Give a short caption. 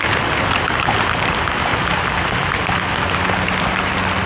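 Light rain: a steady hiss with irregular drops ticking on leaves and surfaces, a few sharper than the rest.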